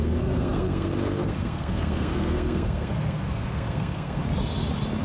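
Motorcycle running at road speed through city traffic, heard from on board: a steady low rumble of engine and road noise, with a short higher-pitched tone near the end.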